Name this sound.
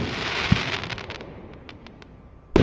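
firework cake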